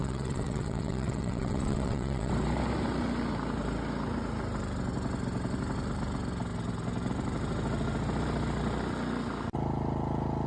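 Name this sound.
generator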